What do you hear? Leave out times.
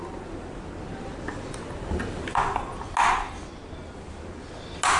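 Handling noise from a hard-shelled full-face motorcycle helmet being worked out of its cardboard box.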